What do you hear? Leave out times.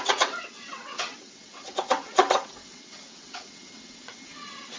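Workshop handling sounds from wooden pieces being worked on a bench: irregular knocks, taps and clicks.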